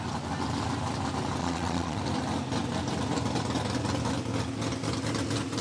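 Turbocharged diesel engine of an International Harvester Altered Farm pulling tractor running steadily at the start of its pull, without revving up.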